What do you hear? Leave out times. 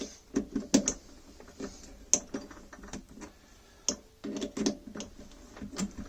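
Hand threading die cutting an M6 thread on a steel rod held in a lathe chuck, the die stock worked back and forth in short turns.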